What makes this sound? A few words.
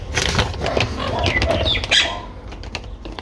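treat bag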